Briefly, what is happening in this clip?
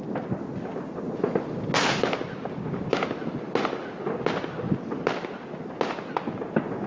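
Fireworks going off.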